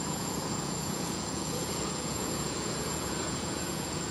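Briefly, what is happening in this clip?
Insects chirring steadily: a high continuous tone with a fainter, regularly pulsing trill above it, over a low background hiss.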